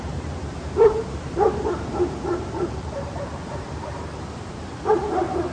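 Street dog barking in irregular runs: a bark right at the start, two loud barks about a second in, then a quick string of lighter barks, and another burst of barks near the end. Steady low background noise runs underneath.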